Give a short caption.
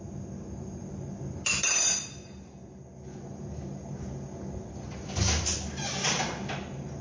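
A metal spoon stirring soup in a stainless steel pot, clinking against the pot's sides.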